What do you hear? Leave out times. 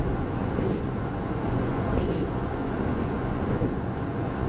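Local commuter train running on the rails, heard from inside the carriage: a steady rumble of wheels on track.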